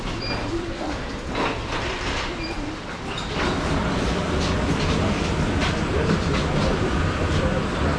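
Footsteps and a wheeled suitcase rolling along a jet bridge walkway, with light irregular clacks, over a low steady rumble. The rumble grows louder about three and a half seconds in, as the walkway nears the parked airliner.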